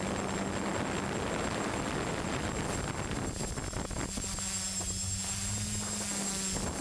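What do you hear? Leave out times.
DJI F450 quadcopter's electric motors and propellers running with a steady hum, heard from on board, with heavy wind buffeting the microphone in strong wind.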